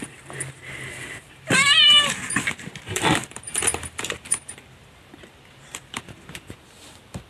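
A tabby kitten gives one short, wavering meow about two seconds in. Scattered light knocks and rustles follow.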